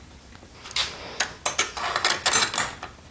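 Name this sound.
power tool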